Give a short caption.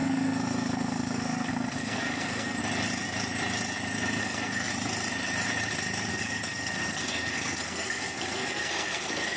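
Truck-mounted borewell drilling rig running loud and steady as its rod drills into the ground, the engine's low drone mixed with the rapid hammering of the drill.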